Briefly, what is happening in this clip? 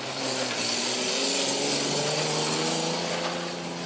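Pickup truck engines revving hard on a dirt rallycross course, the pitch rising and falling repeatedly as they accelerate and back off through the corners.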